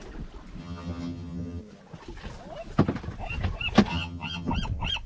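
A bird calling a fast run of repeated high, arched notes, about four or five a second, starting a little past halfway. Two sharp knocks a second apart come around it, and low voices sound in the first two seconds.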